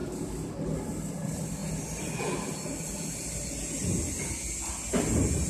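Factory workshop noise: a steady high hiss with irregular low rumbles and knocks from machinery, heavier in the second half.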